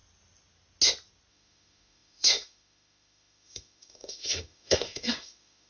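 A woman's voice making the phonics sound 't' on its own, twice: short, sharp, unvoiced puffs about a second and a half apart, with a pause after each for the listeners to repeat. Near the end comes a spell of soft rustling and handling noise as a card flash card is swapped.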